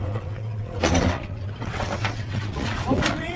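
Toyota pickup's engine running steadily at low revs while the truck crawls over a rock ledge, with a few sharp clicks and knocks from the truck working over the rock.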